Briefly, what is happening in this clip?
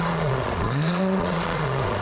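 Mercedes-AMG C43's twin-turbo V6 through an Fi Exhaust downpipe and valvetronic cat-back exhaust.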